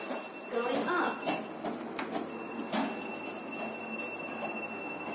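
Brief voices, then several sharp clicks and knocks as someone steps into an open lift car, over a steady high-pitched whine.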